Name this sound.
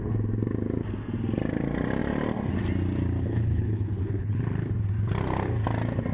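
pit bike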